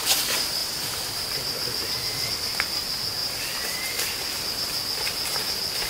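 Insects droning faintly and steadily at one high pitch, with a few faint clicks and two brief faint chirps.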